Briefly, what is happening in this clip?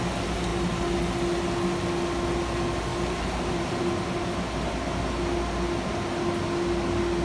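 Steady noise of a running water-filtration system: the constant rush of water falling from the filter stack into the collection tub, over a steady hum from the pumps.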